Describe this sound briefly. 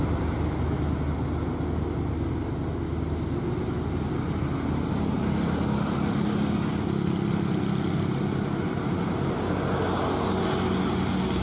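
Diesel engine of a loaded Hino cargo truck running loudly as it passes close by, a steady low drone.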